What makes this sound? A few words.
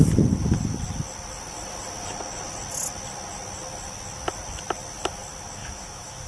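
insects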